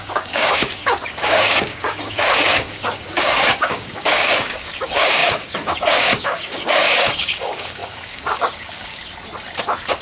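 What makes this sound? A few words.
machete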